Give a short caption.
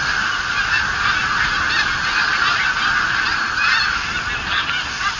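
A flock of geese honking overhead, many overlapping calls.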